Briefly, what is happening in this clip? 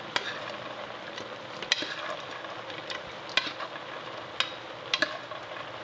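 Chicken, peanuts and vegetables sizzling in a stir-fry pan as they are stirred.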